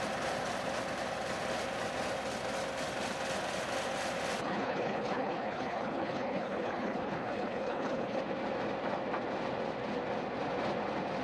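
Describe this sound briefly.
International UD18 diesel engine running steadily under no load, driving a circular sawmill whose blade spins free between cuts. The result is a loud, even drone with a steady whine on top.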